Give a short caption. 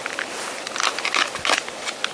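Close rustling, with scattered light clicks and taps of camp cooking gear being handled, and a few faint bird chirps in the background.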